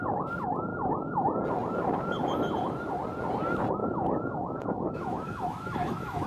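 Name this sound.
siren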